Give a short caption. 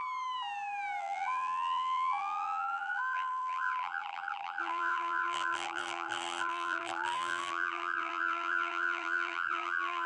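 Several fire engine sirens sounding at once.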